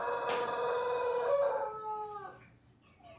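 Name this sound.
rooster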